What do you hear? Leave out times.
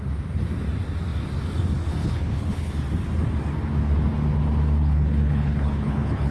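Low steady rumble of engines with wind on the microphone.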